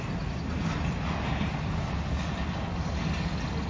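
CSX manifest freight train rolling past, its empty centerbeam flatcars giving a steady rumble of steel wheels on the rails.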